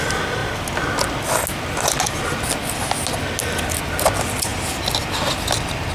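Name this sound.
plastic wrap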